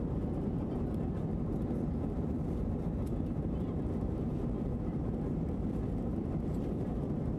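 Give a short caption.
Airbus A320 jet engines and rolling noise heard inside the passenger cabin as the airliner moves along the runway: a loud, steady low rumble with a few faint clicks.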